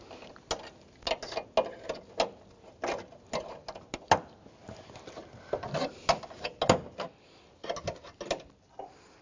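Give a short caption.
Runs of quick, sharp clicking from a hand ratchet turning fasteners, mixed with scattered knocks and clicks of hard plastic trim and clips being worked loose.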